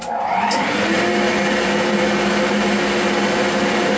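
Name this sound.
bandsaw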